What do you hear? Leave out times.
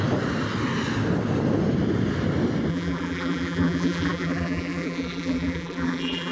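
Silage-harvest machinery working: a forage harvester and its tractors running steadily under load, a heavy engine drone with a wavering higher whine on top.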